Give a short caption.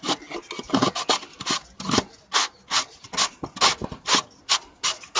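Plastic oil filter housing cap of an Audi S3 being screwed back in by hand.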